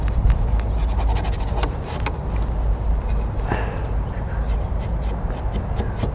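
Bristle brush dabbing and scraping thick oil paint onto a painting board: a run of dry, scratchy clicks, densest a little after half a second in, over a low steady rumble.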